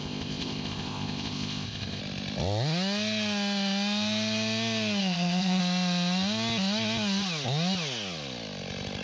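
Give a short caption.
STIHL MS500i fuel-injected two-stroke chainsaw idling.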